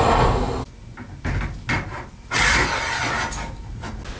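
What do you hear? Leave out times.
Garage door torsion spring being slid onto its steel shaft.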